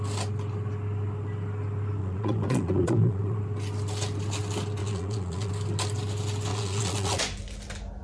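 Hands handling microscope eyepieces and their plastic bags: soft rustling and small clicks, with a short cluster of knocks and one sharp knock about two and a half seconds in, over a steady low hum.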